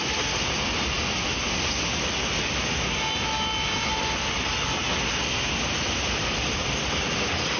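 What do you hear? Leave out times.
Loaded container flat wagons of a freight train rushing past at speed: a steady loud rumble and rattle of wheels on rail.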